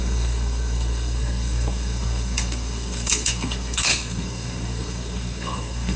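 Kitchen scissors snipping through lobster shell: a few sharp, crunching clicks in the middle, the last and loudest a little after three and a half seconds in, over a low steady hum.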